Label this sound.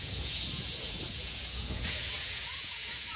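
steam locomotive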